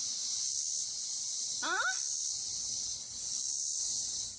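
A chorus of insects: a steady, high-pitched chirring hiss that swells and fades about every second and a half.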